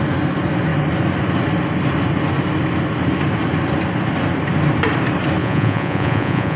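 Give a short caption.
Steady rushing kitchen noise while a pan of butter chicken sauce simmers down on the stove, with a few small sharp clicks now and then.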